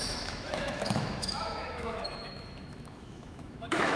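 Futsal ball kicks and bounces on a wooden sports-hall floor, echoing in the large hall, with players' voices calling out. A short high shoe squeak comes about halfway through, and the loudest kick thud falls just before the end.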